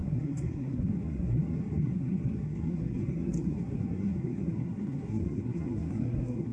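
Steady low rumble of jet engines and airflow heard inside the passenger cabin of a Boeing 737 airliner in flight.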